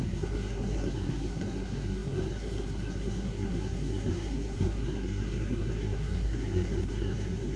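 Honda AquaTrax jet ski's four-stroke engine idling steadily, a low even rumble with a constant hum.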